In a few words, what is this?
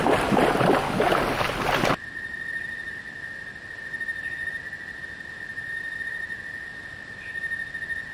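birds, water splashing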